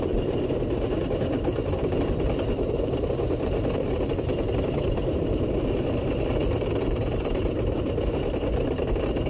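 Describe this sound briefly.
Wooden roller coaster train rolling out of the station and climbing its chain lift hill, recorded from the back seat.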